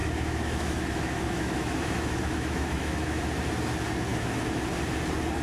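Passenger ferry's engines droning steadily, heard from aboard: a constant deep hum with a few held tones above it over an even rushing noise.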